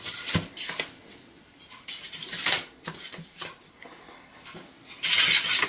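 Small handling sounds of tools and parts on a workbench: a few light knocks and scrapes, then a louder, longer rustle about five seconds in.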